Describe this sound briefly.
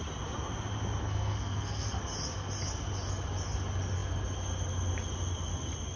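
Steady, high-pitched chorus of rainforest insects.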